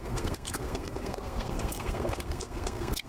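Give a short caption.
Close-up crunching and chewing of a hard-frozen milk ice cream bar: dense, irregular crisp cracks and clicks as it is bitten and broken up in the mouth, over a steady low hum.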